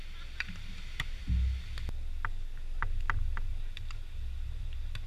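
Wind buffeting the microphone, a low rumble that swells and fades, with about ten short sharp clicks and brief high chirps scattered through it.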